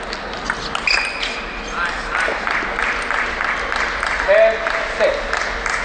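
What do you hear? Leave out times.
Table tennis ball clicking sharply off the table and the players' rubber-faced paddles in quick exchanges.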